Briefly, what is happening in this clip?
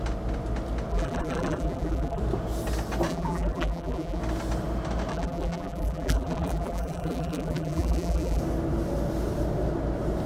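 Rear-mounted diesel engine of a Class A motorhome running with a low, steady pulsing hum, heard from inside the cab.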